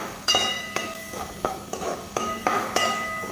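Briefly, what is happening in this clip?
A spatula stirs and scrapes a metal pan of chopped vegetables frying in oil, over a steady sizzle.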